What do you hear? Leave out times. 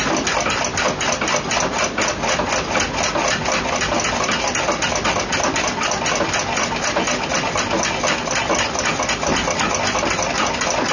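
Chelsea ship's bell clock movement running, its escapement ticking rapidly and evenly.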